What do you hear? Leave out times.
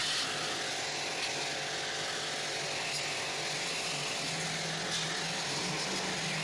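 High-pressure washer running steadily, its water jet hissing and spattering against the finned evaporator coil of an air-conditioner indoor unit during a deep clean, with a few brief louder swells.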